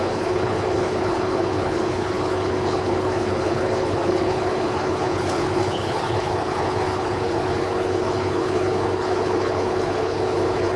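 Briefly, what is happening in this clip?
Rome Metro Line C train running along its track, heard from inside at the front.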